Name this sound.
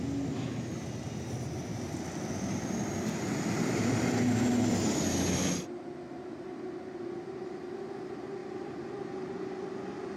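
train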